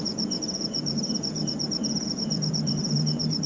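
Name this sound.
insect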